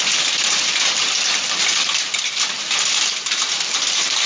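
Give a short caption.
Hail and rain pelting down on pavement and nearby surfaces: a steady, dense spray of countless small impacts.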